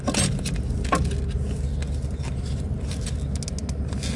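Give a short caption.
Scattered light clinks and taps of metal parts being handled: a gloved hand working at a front strut's broken coil spring and spring seat. A low steady rumble runs underneath.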